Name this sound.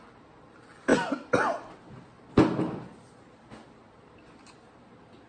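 cough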